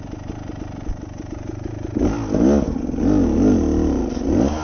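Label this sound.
dirt bike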